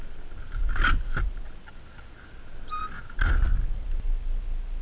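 A car's rear hatch being shut, heard from inside the cargo area: a knock about a second in and a smaller one just after. Past the middle comes a much louder, sharper bang with a short ring after it.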